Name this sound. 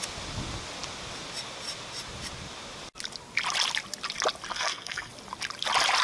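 water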